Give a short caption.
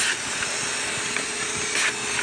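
B & R Moll pile-feeder folder gluer running: a steady mechanical hum and rush of belts and rollers.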